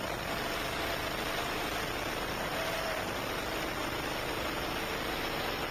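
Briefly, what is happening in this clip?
9 hp kart engine running hard, heard loud and close, its pitch rising and falling several times as the kart accelerates and slows through the corners.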